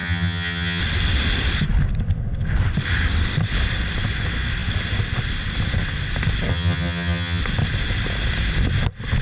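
Wind rushing over the camera microphone under an open parachute canopy: a steady rumbling buffet with a few small knocks and a brief dropout near the end.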